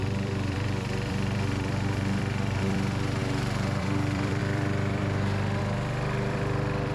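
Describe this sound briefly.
Walk-behind gasoline lawn mower engine running steadily while cutting grass.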